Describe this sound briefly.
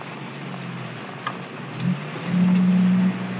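Off-road car's engine running steadily as it drives over muddy ruts.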